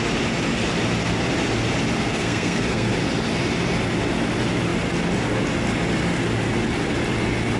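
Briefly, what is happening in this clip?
Steady low hum of electric commuter trains standing at the platforms, with a murmur of passengers' voices over it.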